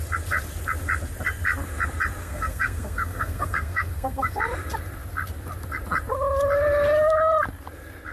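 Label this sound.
duck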